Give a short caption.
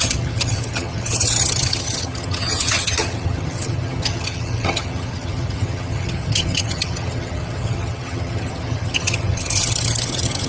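Small toy cars being pushed and set down on a hard, smooth floor.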